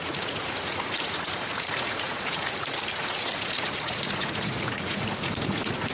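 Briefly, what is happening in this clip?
Steady rain falling: a dense patter of individual drop ticks over an even hiss.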